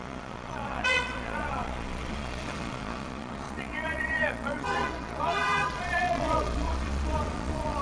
Embassy of the Russian Federation - "Stop Putin, Stop the War!"